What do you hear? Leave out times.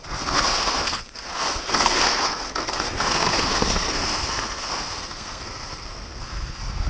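Skis hissing and scraping over packed snow through a series of turns, swelling and easing with each turn, with wind rushing over the microphone.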